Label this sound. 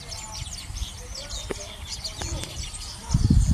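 rooster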